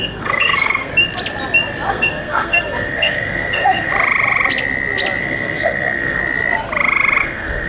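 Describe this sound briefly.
A chorus of frogs calling from a pond.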